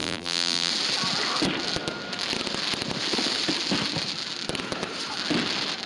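Fireworks going off: dense crackling from bursting stars and fountains, with several sharper bangs among it.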